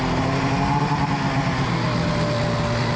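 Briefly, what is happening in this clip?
Arctic Cat M800 two-stroke snowmobile engine with a BMP aftermarket exhaust can, revving up and down repeatedly as the throttle is worked.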